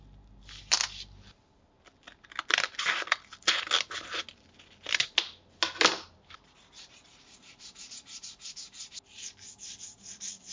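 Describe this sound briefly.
Scissors cutting a sheet of 800-grit sandpaper in several irregular snips and crackles.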